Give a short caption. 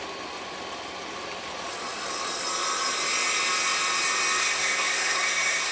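Table saw running, its blade taking a shallow cove-cutting pass, raised about a sixteenth of an inch, through a wood block fed across it at an angle.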